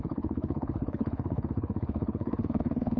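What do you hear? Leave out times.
Honda dirt bike engine running as the bike is ridden up a trail, the revs rising and falling with the throttle.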